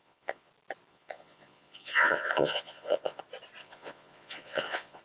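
Picture book's paper pages being handled and rustled: a few faint taps at first, then the loudest rustle about two seconds in, with softer brushes of paper after.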